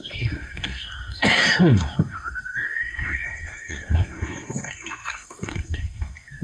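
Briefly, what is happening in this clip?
Wild birds and animals calling from the river bank: many short chirps over a steady high insect drone.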